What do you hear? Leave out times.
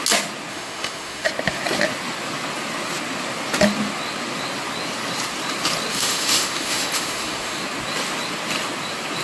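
Dry plant fibre crackling and rustling as it is rubbed and twisted by hand.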